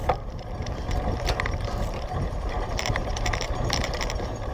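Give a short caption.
Cyclocross bike ridden hard over rough ground: a steady low rumble of wind and tyres, with frequent rattling knocks from the bike.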